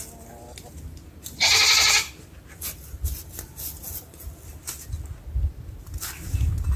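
A goat bleats once, short and loud, about one and a half seconds in, after a fainter call just before it. Around it, soft scratching and rustling of gloved hands working in mulch and soil.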